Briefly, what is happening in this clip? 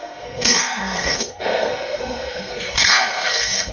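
MIG welder laying three short tack welds on steel plate, three separate bursts of arc sizzle.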